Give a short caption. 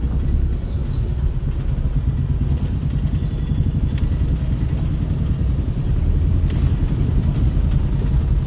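A car driving: steady low rumble of engine and tyres on the road.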